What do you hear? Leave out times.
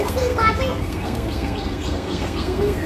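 Children's and other people's voices calling out in the background.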